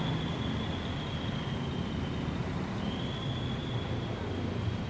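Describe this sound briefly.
Diesel engine of a large intercity coach pulling away and driving past.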